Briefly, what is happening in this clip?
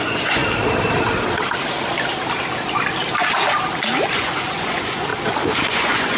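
Water splashing and dripping as a fishing net is swung through and thrown over a flooded stream by men wading in it, spray falling off the mesh in a scatter of short splashes.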